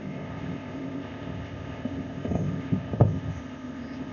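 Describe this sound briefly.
Double-stack intermodal freight train rolling past with a steady low rumble.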